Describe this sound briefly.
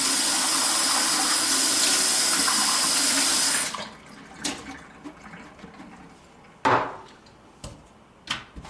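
Kitchen sink foley.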